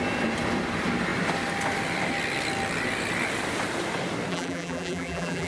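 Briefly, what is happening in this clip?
Diesel-hauled train running past on the line: a steady loud rumble and rush of the locomotive and coaches, with a few clicks from the wheels over the rail joints.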